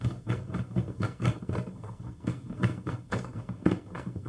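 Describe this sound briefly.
Hand screwdriver driving a facemask-clip screw into a plastic football helmet shell.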